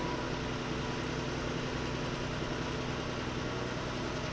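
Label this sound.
car engine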